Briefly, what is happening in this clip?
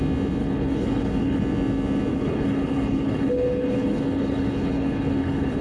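Airbus A320's jet engines at takeoff thrust, heard inside the cabin over the wing: a loud, steady roar with a held hum.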